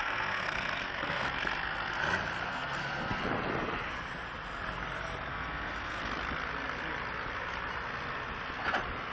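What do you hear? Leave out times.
Farm tractor's diesel engine pulling a weight-transfer sled, running steadily under heavy load, its pitch sagging slightly as it lugs down.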